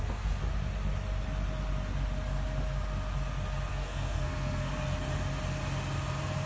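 Tractor engine running steadily while driving a front-mounted snowblower through snow, a constant hum with a steady higher whine above it.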